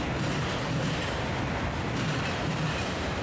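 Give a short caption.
Autorack freight cars rolling past at close range: a steady, loud rumble of steel wheels on rail that swells and eases slightly as each car's wheels pass.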